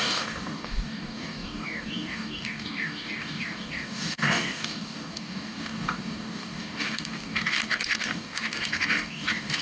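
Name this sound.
stirring stick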